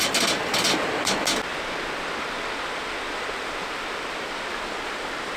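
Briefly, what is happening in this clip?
Steady hiss of a camp gas stove under a simmering pan of stew.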